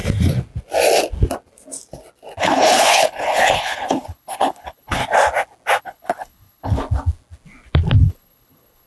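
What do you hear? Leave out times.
Cardboard and paper being handled, rubbed and shifted on a cutting mat, in irregular bursts of rustling and scraping with small knocks.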